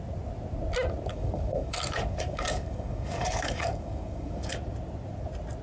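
Zebra finches in a nest box giving a few faint, short calls and peeps, scattered over several seconds, with a brief scratchy sound around the middle.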